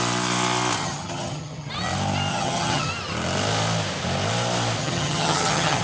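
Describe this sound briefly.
Several side-by-side UTV engines running hard while racing, their pitch rising and falling with throttle and gear changes.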